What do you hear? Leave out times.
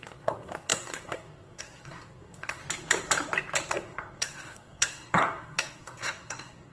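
Metal spoon stirring yogurt and biryani masala in a glass bowl, clinking against the glass in irregular runs of sharp clinks with brief pauses.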